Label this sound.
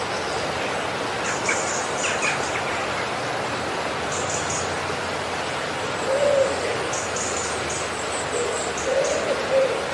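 bird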